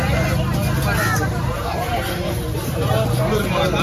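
Busy market chatter: several background voices talking over a steady low engine hum.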